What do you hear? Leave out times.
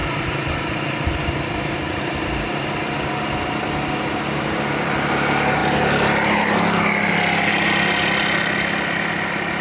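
An engine running with a steady low hum.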